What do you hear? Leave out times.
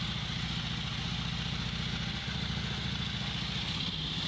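Home-built motorcycle engine, an Ariel bottom end topped with half of a VW Beetle cylinder head, idling steadily.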